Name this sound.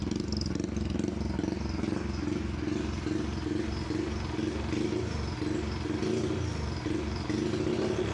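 motorcycle engine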